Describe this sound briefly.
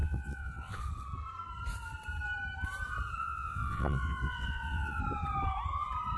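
Several emergency-vehicle sirens wailing at once, their slow rising and falling wails overlapping out of step, over a low rumble.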